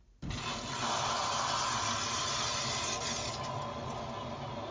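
Water rushing through the supply pipe as a 1-inch ball valve is opened to fill the sprinkler line. It starts suddenly about half a second in, is loudest for the next couple of seconds, then settles into a steady hiss.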